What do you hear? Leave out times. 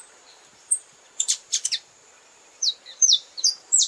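Saffron finch singing.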